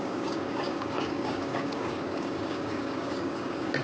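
A flat utensil stirring thick white sauce in a metal pan, with a few light clicks of the utensil against the pan over a steady low hum.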